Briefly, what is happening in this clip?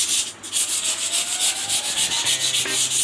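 Hand sanding a wooden plank with sandpaper: quick, even back-and-forth rubbing strokes over the board's surface.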